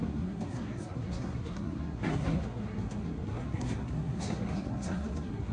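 Electric commuter train running along the track, heard from inside the front car: a steady low hum with wheel rumble and a few short clicks as the wheels pass over the rails.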